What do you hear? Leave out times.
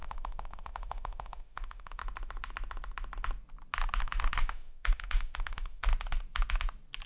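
Typing on a KBD75 v3.1 custom mechanical keyboard with lubed Gateron X linear switches, a polycarbonate plate and PBT keycaps.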